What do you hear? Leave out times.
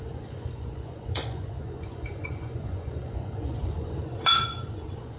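Glass bowls and a spoon clinking together: about six sharp clinks, each with a brief ring, spread out with pauses.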